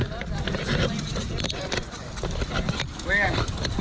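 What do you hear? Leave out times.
Handling noise from a small action camera being taken down off a chain-link fence and carried: close rubbing and a low rumble on the microphone.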